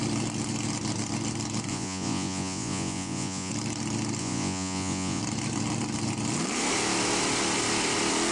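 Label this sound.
car engine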